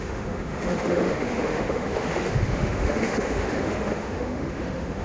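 Steady rumble of wind on the microphone over the wash of sea waves against the rocks.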